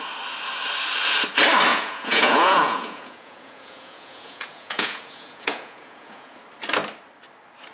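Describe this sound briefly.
A Jeep Grand Cherokee's plastic skid plate being unbolted and pulled down.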